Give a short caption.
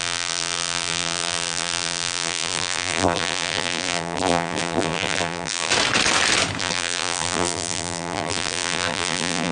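Chicken, green onion and mushrooms sizzling in a frying pan.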